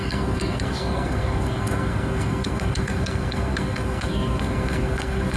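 Scattered light clicks and taps of small motor parts being handled, over a steady faint hum.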